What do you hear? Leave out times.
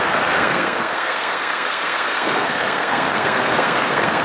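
Steady rushing wind noise and engine noise of a weight-shift microlight trike in flight on final approach, heard through a microphone mounted on the trike with the airflow blowing across it.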